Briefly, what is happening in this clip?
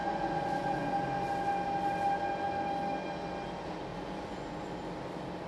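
Siemens C651 metro train braking into a station.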